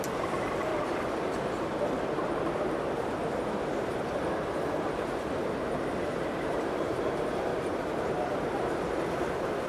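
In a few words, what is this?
model locomotive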